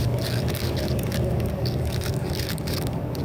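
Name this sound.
footsteps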